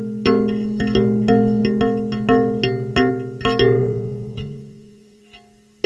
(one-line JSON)
{"title": "Riverside, Kirkby Stephen, UK - Metal thing sticking out of a rack", "date": "2018-04-29 14:57:00", "description": "A bent over steel bar with a curved piece on the end. Played with fingers and recorded with a Barcud Berry contact mic.", "latitude": "54.47", "longitude": "-2.34", "altitude": "171", "timezone": "Europe/London"}